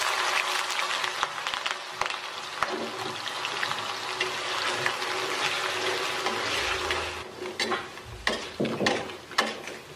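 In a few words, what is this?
frying food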